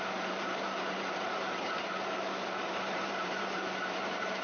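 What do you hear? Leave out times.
Horizontal band saw cutting a clamped bundle of round metal bars: a steady mechanical drone with a constant low hum and a higher whine.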